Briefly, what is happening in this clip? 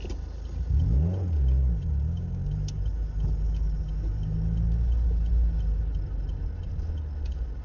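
A car's engine and road rumble heard from inside the cabin while driving.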